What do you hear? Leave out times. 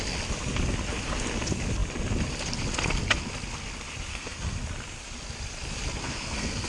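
Cotic Flare mountain bike descending a forest trail at speed: wind buffeting the camera's microphone over the rumble and rattle of tyres and frame on rough ground, with frequent sharp knocks from bumps and a high whine that comes and goes.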